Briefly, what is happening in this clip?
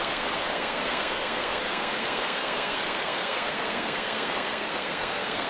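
Running water rushing steadily, with no breaks or separate splashes.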